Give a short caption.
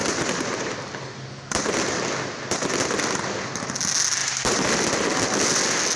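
Aerial fireworks display close overhead.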